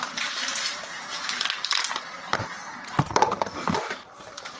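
Plastic water bottles crinkling and crackling irregularly as two people chug water from them.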